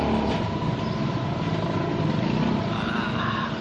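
Street traffic noise: a steady low rumble of passing vehicles.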